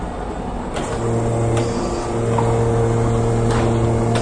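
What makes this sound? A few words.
cartoning machine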